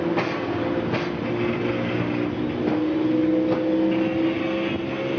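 JR Freight HD300 hybrid shunting locomotive moving slowly past, its running drone made of several steady held tones. A few sharp clicks about half a second and half a second in.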